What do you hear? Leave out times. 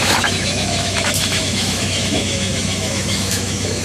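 Paper pages of a spiral-bound notebook being turned by hand.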